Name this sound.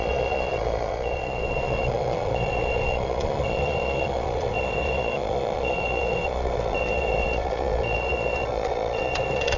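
RC truck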